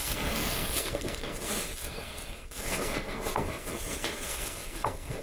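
Thin plastic bag crinkling and rustling as balls of fufu are handled and unwrapped, with two short sharp clicks about three and a half and four and a half seconds in.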